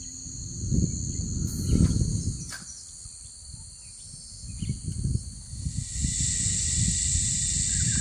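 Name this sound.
insects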